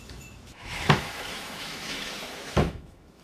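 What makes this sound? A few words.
sliding door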